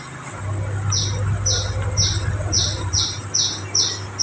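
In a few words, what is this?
bird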